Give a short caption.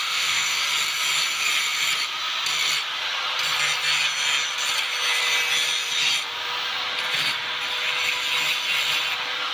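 Handheld electric angle grinder running continuously, its disc grinding against a rusty steel frame: a steady motor whine under a rough, hissing grind that dips and swells a little as the pressure changes.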